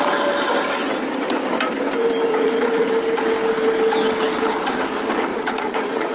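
Running gear of a 7.5-inch gauge live steam locomotive clattering along the track, with scattered sharp clicks from the wheels on the rails. A steady tone runs through the middle, slowly dropping in pitch.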